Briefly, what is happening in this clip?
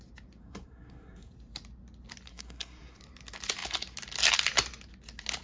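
Foil wrapper of a Pokémon TCG booster pack being torn open and crinkled.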